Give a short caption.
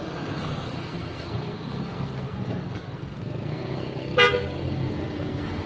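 Road traffic passing, cars and motorbikes running by.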